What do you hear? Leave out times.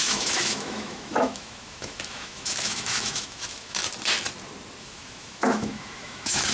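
Plastic packaging wrap crinkling and rustling as it is pulled off and crumpled.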